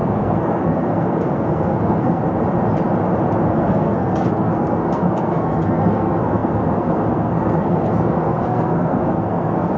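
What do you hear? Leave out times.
Steady in-flight cabin noise of an Airbus A380 heard from a window seat over the wing: the rush of airflow and the hum of its Rolls-Royce Trent 900 engines, with a few faint clicks.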